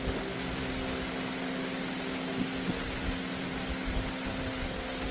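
A steady hum with a few fixed tones, and a few light clicks and taps as the outboard carburetor is handled on the bench, several of them around the middle.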